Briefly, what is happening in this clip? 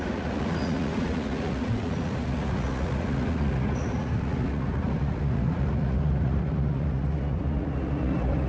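Madrid Metro electric trains running through underground stations.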